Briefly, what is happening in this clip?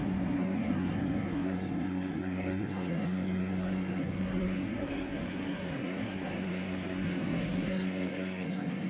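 Outboard motor of a fiberglass river boat running at a steady cruising speed, a loud even drone with a steady hum, with some wind on the microphone.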